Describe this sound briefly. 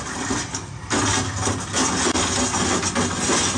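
Metal legs of a small school chair scraping and rattling across a hard floor as a dog walks along with the chair stuck over its body.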